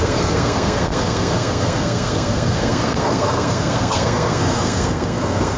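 Commercial front-loading washing machines running: a steady low rumble and hum, with a few brief sharp clicks about one, three and four seconds in.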